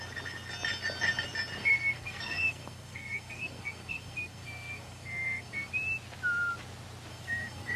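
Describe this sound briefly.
A person whistling a slow, halting tune, faint: a string of short, clear notes that step up and down.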